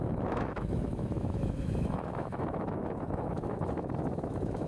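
Vehicle travelling along a road, its running noise mixed with wind rumbling on the microphone.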